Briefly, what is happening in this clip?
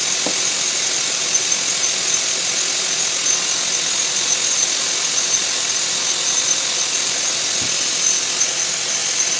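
Carpet-cleaning extraction vacuum pulling air through its hose and hand upholstery tool: a steady, high whistling hiss that holds even throughout.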